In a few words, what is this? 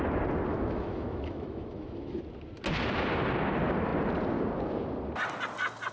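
revolver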